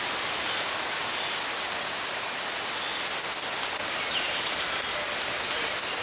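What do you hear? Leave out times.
Forest ambience.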